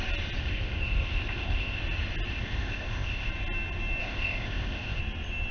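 Train rumbling by, a steady low rumble with a faint, steady high tone riding over it.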